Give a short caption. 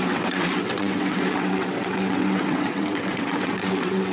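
Lawn mower running, its steady tone sagging briefly in pitch a few times, with scattered sharp crackles and snaps over it.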